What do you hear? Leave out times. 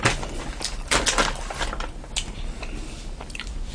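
Close-miked eating and handling noises: irregular soft clicks and crinkles from chewing pizza and handling a paper napkin, over a faint steady hum.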